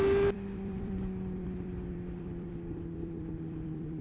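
Sportbike engine revving high under acceleration, cutting off sharply about half a second in as the throttle shuts. It then runs on steadily, its pitch slowly falling as the bike slows.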